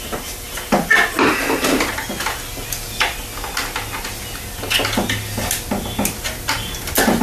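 Scattered clicks, ticks and light knocks of hands and a small tool working on a small two-stroke generator's side panel, unfastening it. There is a louder clatter about half a second in and another near the end.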